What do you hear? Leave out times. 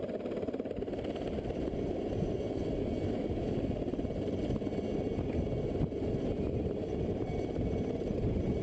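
Light firefighting helicopter hovering low with a water bucket slung beneath, its rotor and turbine running steadily.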